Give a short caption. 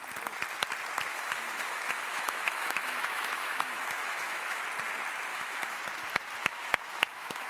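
Audience applause breaking out at once.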